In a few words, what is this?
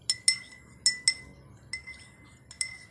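spoon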